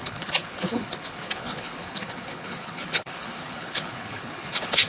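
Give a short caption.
Metal parts of a CAV diesel fuel injection pump clinking and tapping as it is taken apart by hand.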